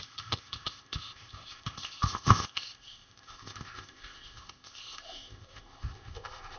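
Sand eraser rubbing back and forth on cardstock to sand off a smudge of stray ink: a faint, quick scratching, loudest about two seconds in.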